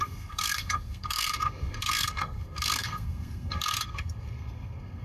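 Hand ratchet with a 14 mm socket clicking through about six short back-strokes, stopping about four seconds in, as the oil drain plug with a new crush washer is run in and snugged down, not cranked tight.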